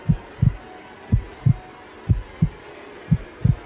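Slow heartbeat, a paired low thump (lub-dub) repeating about once a second, four beats in all.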